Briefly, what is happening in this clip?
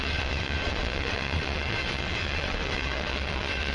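Autorack freight cars of a long train rolling past: a steady rumble of steel wheels on rail.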